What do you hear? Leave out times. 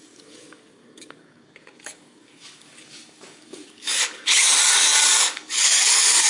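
Electric drill boring into a damaged cylinder head bolt to drill it out. A few faint clicks come first.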